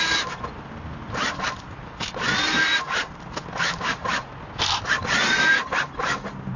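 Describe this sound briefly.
Electric motor of a cordless garden power tool whining in bursts, spinning up in pitch each time it is triggered.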